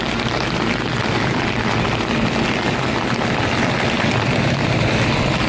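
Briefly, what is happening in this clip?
Steady rain pattering down, a dense even hiss of drops.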